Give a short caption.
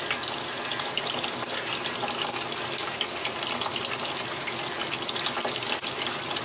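Thin stream of water running from a kitchen faucet into a stainless steel sink, broken by frequent small irregular splashes and taps as a cat paws at the stream.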